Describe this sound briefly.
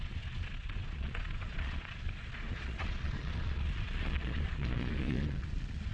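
Wind buffeting the microphone of a handheld camera on a moving bicycle.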